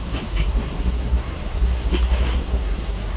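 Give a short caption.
A few faint, scattered rustles and ticks of hands handling a clump of deer hair, over a steady low hum.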